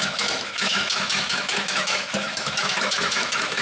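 Wire whisk beating a thin coconut-milk marinade in a plastic bowl: quick, even strokes, about five or six a second, with the wires clattering against the bowl and the liquid splashing.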